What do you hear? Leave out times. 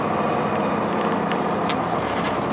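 Cummins ISC straight-six diesel of a 2002 Blue Bird CS transit bus, heard from inside the cabin.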